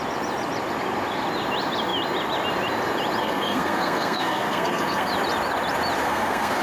Two carriage diesel train heading down from Kirkby Stephen station towards Appleby. Fredorded with two mics for the footbridge. Pearl MS-8, Teninga parabolic, SD Mix Pre 10t. Part of a set of sounds recorded and mixed by Dan Fox into a sound mosaic of the Westmorland Dales.
North West England, England, United Kingdom, 17 May 2022, 11:19